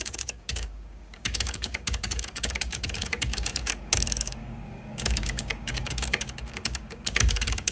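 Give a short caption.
Fast typing on a Keychron K3 low-profile mechanical keyboard fitted with clicky blue optical switches: a dense run of sharp key clicks.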